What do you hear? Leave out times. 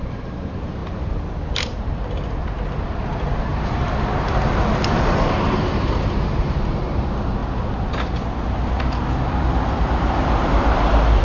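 Road traffic passing a bicycle, cars going by one after another and each swelling and fading, over a steady low rumble.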